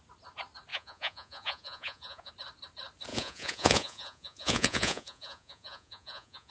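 Chukar partridge calling in a fast run of short clucking notes, about three to four a second. Twice, a little under four and a little after four and a half seconds in, a chukar's wings flap loudly among the wire snares.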